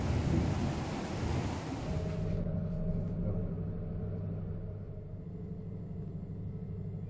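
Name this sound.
boat engine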